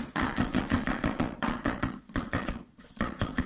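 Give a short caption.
Chef's knife rapidly chopping fresh parsley on a wooden cutting board.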